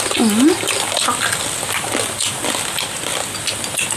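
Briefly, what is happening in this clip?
Close-up eating sounds of people chewing and biting food: many small irregular smacks, clicks and soft crunches.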